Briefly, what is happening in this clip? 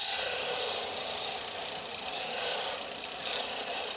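Central Machinery belt-and-disc sander running with a white plastic pipe cap pressed against its sanding disc, grinding the cap's edge down.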